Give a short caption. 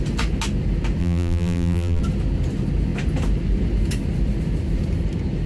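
Steady low rumble inside a jet airliner's cabin as it taxis, from the engines at low thrust and the cabin air.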